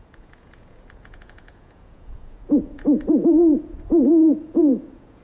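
Owl hooting: a run of about six hoots, the first ones short and the later ones drawn out and falling away at their ends.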